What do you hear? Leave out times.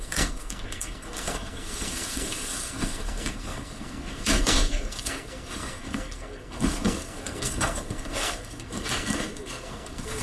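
Cardboard shipping case being handled and shifted on a table: scattered knocks and light scrapes.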